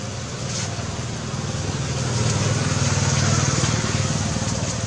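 Steady street traffic noise with a low engine rumble that grows louder in the middle, as a motor vehicle passes, then eases off.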